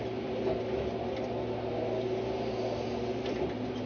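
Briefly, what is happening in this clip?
Hydraulic excavator's diesel engine running steadily, with a few short knocks from the machine working the ground.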